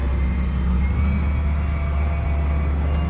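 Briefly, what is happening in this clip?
Wheel loader's diesel engine working under load, its pitch and whine rising and falling as it revs while pushing into gravel and lifting the bucket.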